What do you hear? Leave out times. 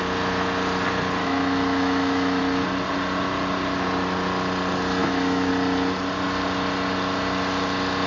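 Diesel engines of a Jordan spreader and the locomotive pushing it, running steadily under load as the spreader plows the ballast and dirt.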